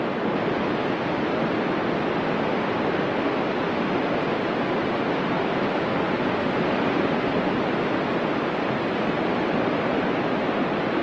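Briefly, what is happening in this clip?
Ocean surf giving a steady, unbroken hiss, with no single wave standing out.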